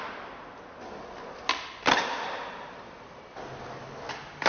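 Skateboard with titanium trucks doing two flatground tricks: each time a sharp tail snap on concrete and, a fraction of a second later, a louder slap of the board landing. Wheels roll on concrete in between. The hits ring out with the echo of a concrete parking garage.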